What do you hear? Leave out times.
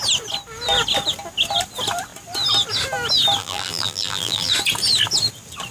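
Chicks peeping continuously in rapid high chirps, mixed with low clucking from the adult hen and rooster and scattered sharp taps of beaks pecking in the feed bowl.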